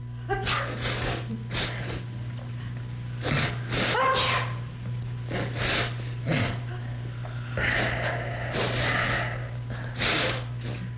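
A man sneezing again and again: a string of about nine sharp, noisy sneezes and catching breaths, the loudest about three and a half seconds in and another strong one near the end.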